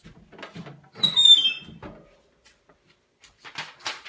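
Light clattering with a short, loud squeak that falls in pitch about a second in, then a brief rustle near the end.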